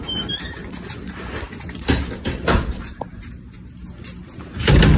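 Light scuffling and patter with a few faint high squeaks as basset hound puppies play on concrete, then one loud thump near the end.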